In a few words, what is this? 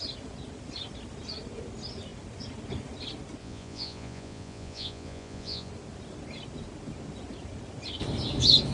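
bird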